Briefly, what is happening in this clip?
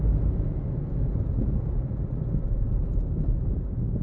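Steady low road and engine rumble heard inside a moving car's cabin at highway speed.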